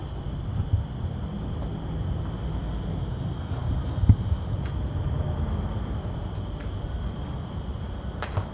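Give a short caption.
Steady low rumble of distant interstate truck traffic under a steady high-pitched drone.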